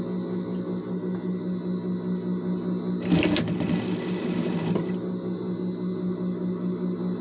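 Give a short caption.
Industrial lockstitch sewing machine sewing denim, its motor humming steadily throughout.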